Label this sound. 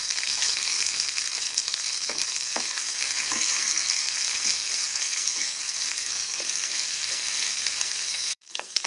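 frying oil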